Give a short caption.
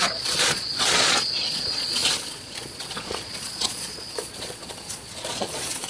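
Plastic bag rustling and crinkling with scuffs and snaps in dry leaf litter as mushrooms are picked by hand.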